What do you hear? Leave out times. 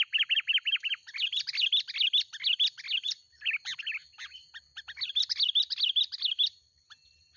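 Sooty-headed bulbul (kutilang) singing in repeated bursts of rapid chattering notes.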